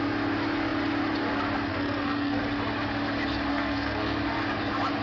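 Case IH STX 525 Quadtrac's diesel engine running loud and steady under heavy load, pulling the weighted sled down the track.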